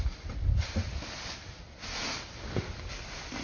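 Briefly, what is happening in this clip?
Dry rice straw rustling in several short swells as a bundle of it is handled and shaped by hand.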